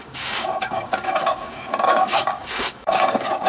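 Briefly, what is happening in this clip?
Jackfruit seeds clattering in a dry aluminium frying pan as they are turned with a metal slotted spatula for roasting: scraping and clinking of metal on metal, with the pan ringing.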